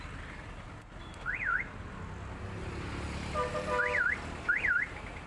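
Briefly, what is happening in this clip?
Car central-locking siren chirping as the remote key fob is pressed.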